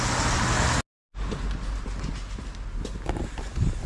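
Town street ambience with road traffic, broken about a second in by a brief silent dropout where the recording cuts. After it comes quieter outdoor noise with a low rumble and a few soft knocks.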